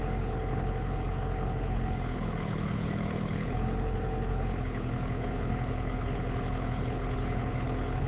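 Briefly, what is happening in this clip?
Backhoe's diesel engine running as its hydraulic arm lifts and swings a load.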